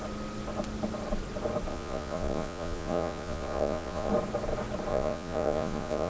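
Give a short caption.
Sliced onions and curry leaves sizzling as they fry in oil in a metal pan, with a spatula stirring and scraping through them.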